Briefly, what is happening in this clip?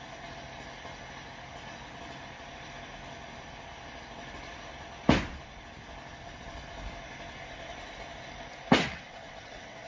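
A heavy machine's engine running steadily at a garage demolition.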